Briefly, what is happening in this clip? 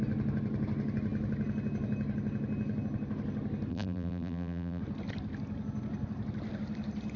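Motorboat engine running steadily with an even, low throb.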